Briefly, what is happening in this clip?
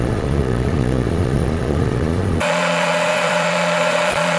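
Steady high whine of the hydraulics folding a Capello corn head on a Gleaner S97 combine, heard from inside the cab.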